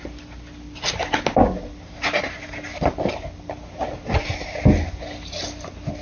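Hands handling a hardcover book: pages rustling and turning, with brief knocks as the book is moved, the loudest about one and a half seconds in and another about four and a half seconds in.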